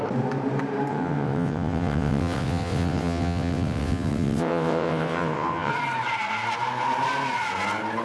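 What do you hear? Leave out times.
Drift cars sliding in tandem, engines revving up and down continuously as the throttle is worked, with tyres skidding and squealing.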